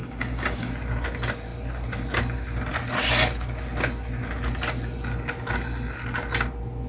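3D-printed four-legged walking toy driven by a 3-volt, 30 RPM N20 gear motor, walking on a wooden tabletop: faint clicks and taps of its plastic gears and feet about two a second, with one longer, louder scrape near the middle.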